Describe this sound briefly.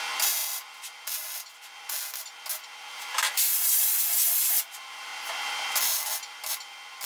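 Compressed-air blow gun blasting air along a freshly stitch-welded door-skin seam, clearing grinding dust between welds.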